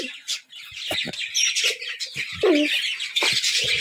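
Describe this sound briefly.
A flock of budgerigars chattering in an aviary.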